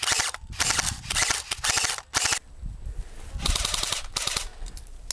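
Airsoft electric rifles firing full-auto: several short bursts of rapid clicks in quick succession, a pause of about a second, then two more bursts.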